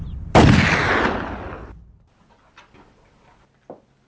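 A single gunshot, sudden and loud, its echo fading away over about a second and a half.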